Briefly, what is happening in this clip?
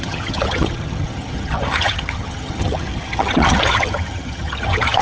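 Shallow seawater splashing and sloshing in irregular bursts.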